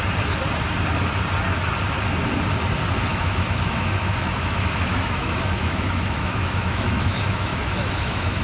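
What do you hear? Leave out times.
Steady low hum of road traffic and a running vehicle engine.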